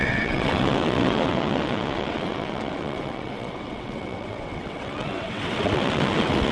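Surf on a beach, a steady rushing wash of waves that eases off in the middle and swells again about five and a half seconds in.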